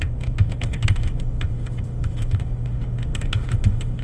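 Typing on a computer keyboard: an irregular run of keystroke clicks as a line of code is entered.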